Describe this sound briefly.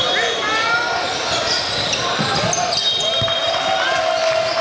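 Live gym sound of a basketball game: a basketball bouncing on the hardwood court, brief high sneaker squeaks, and spectators' voices in a large echoing hall.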